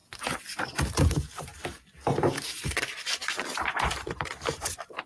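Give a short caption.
Pages of a picture book being turned and the book handled: irregular paper rustling and rubbing, with a few light clicks.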